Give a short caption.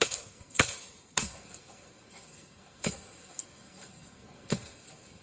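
Wood being chopped by hand with a blade.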